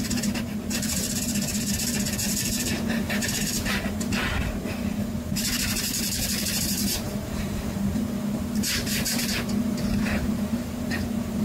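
Art marker tip stroking across paper in a series of scratchy colouring strokes, some short and a few lasting one to two seconds, over a faint steady low hum.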